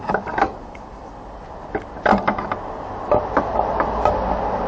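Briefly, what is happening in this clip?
Scattered clicks and knocks of hands and metal tools working on an engine's aluminium timing chain cover, at an uneven pace.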